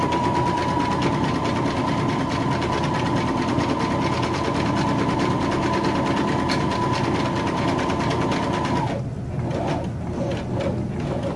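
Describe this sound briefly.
Electric household sewing machine running steadily as it stitches the side seam of a fabric cushion cover.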